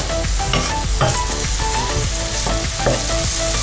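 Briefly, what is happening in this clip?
Chopped onion and garlic sizzling in vegetable oil and butter in a stainless steel pot, gently frying. A wooden spatula stirs and scrapes the pot, with a few sharp knocks against the metal.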